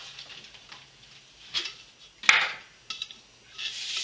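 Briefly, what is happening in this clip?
Hands handling craft supplies on a tabletop: scattered small clicks and taps and a few short rustling swishes.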